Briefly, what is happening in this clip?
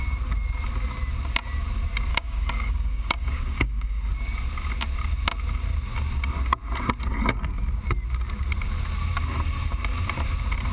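Airflow buffeting the microphone of a camera mounted on a hang glider in flight: a steady, heavy low rumble of wind with occasional small clicks.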